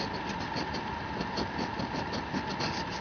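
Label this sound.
screwdriver tip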